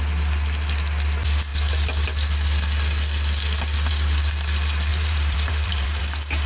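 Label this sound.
frying fish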